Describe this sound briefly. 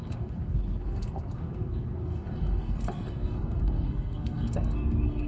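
Small clicks and taps of hand work on a Duramax diesel glow plug as it is threaded in by hand and its connector handled.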